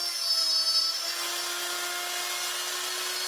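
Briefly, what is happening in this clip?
Plunge router running at full speed, its motor whine dropping slightly in pitch during two louder stretches as the straight bit cuts a mortise in a wooden board.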